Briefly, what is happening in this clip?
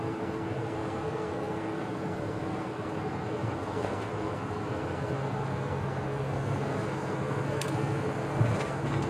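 Mack CH600 truck cruising on a freeway, heard inside the cab: a steady engine drone and road noise, with a few sharp clicks.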